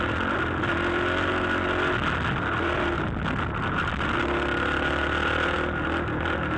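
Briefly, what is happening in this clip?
Dirt bike engine, heard close from the rider's own bike, running loud and revving up and down as it is ridden through corners and straights on a motocross track.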